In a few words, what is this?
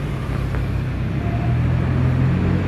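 rumble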